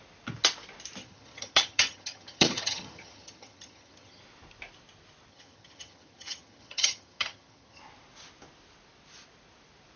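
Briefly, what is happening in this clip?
Irregular metallic clicks and clinks of small metal parts, screws and hand tools being handled while a large-scale RC monster truck's aluminium chassis and axle are assembled, with a few heavier knocks of parts set down against the frame.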